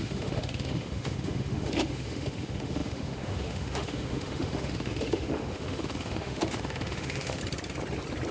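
Fishing boat's engine running steadily under way: a constant low hum, with water rushing and splashing along the hull and a few short knocks.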